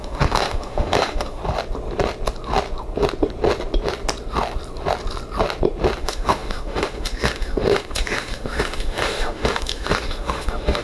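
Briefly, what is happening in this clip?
Close-miked biting and chewing of shaved ice powdered with matcha: continuous, dense crunching and crackling.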